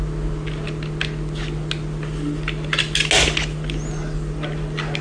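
Small scattered clicks and scrapes of a utility-knife blade working a tiny voltage-adjustment screw on a scooter charger's circuit board, with a louder cluster of scraping clicks about three seconds in. A steady low hum runs underneath.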